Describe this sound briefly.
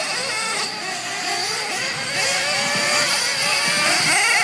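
Several 1/8-scale nitro RC truggies running laps, their small two-stroke glow engines revving up and easing off over and over, several engines overlapping at different pitches.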